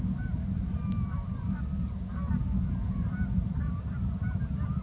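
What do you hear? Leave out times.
Many birds calling together in short, overlapping, honk-like notes, over a steady low rumble.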